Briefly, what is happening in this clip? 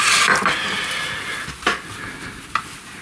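A cloth rubbing over the glossy top of a Les Paul guitar body, with scattered light clicks and taps from handling.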